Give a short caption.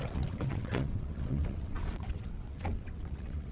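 Steady low rumble of a small fishing boat at sea, with wind on the microphone and water against the hull.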